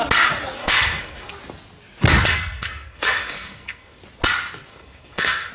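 Stage swords clashing in a fencing duel: about eight sharp metallic clashes at an uneven pace, some in quick pairs, the heaviest a little under halfway through.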